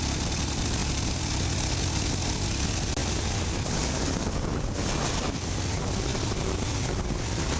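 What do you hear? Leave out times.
A vehicle's engine running steadily while driving along a paved road, with a continuous rush of wind and road noise over it.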